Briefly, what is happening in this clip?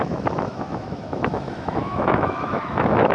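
A steel roller coaster train running along its track, with wind buffeting the microphone and faint background voices.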